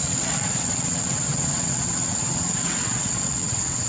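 Outdoor ambience: a steady low rumble with a continuous high-pitched whine over it.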